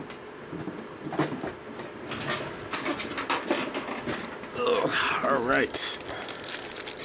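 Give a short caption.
Trading cards being handled and set down, giving scattered light clicks and taps.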